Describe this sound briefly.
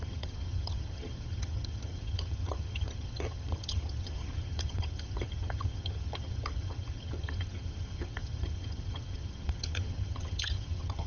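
Close-miked biting and chewing of dry pieces of edible clay sold as 'cookies', dipped in a soft wet clay paste.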